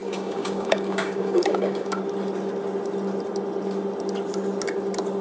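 Ignition lead boots being tugged off the spark plugs of a Ford Focus 1.6 Zetec engine: scattered light clicks, over a steady low hum.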